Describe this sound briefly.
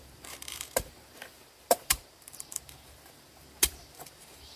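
About ten sharp knocks and clicks at uneven intervals, some in quick pairs, over a faint low background.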